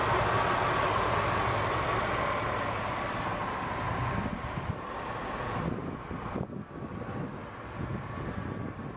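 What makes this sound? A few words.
car engine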